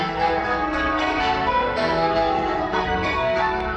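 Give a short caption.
Church tower bells ringing in a continuous, rapid succession of strikes, each bell's tone overlapping the ringing of the others.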